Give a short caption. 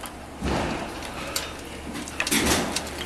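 E-bike wiring harness cables and connectors being handled and rubbed against the bike frame.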